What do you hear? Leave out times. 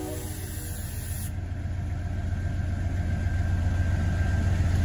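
Train engine rumbling steadily while the locomotive horn sounds three blasts.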